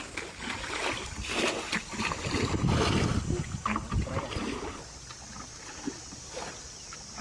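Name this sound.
water splashing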